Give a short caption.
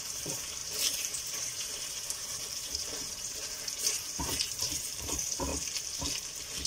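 Ground pork sisig sizzling in a frying pan as it is stirred and turned with wooden spatulas, with a steady hiss and scattered knocks and scrapes of wood against the pan.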